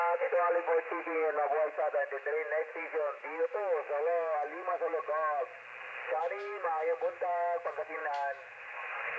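Amateur radio operators' voices on a 40-metre net, received on a Kenwood HF transceiver's speaker in single sideband. The voices sound thin and narrow over background hiss, and are an example of skip-signal reception. The talk pauses near the end, and the receiver hiss rises.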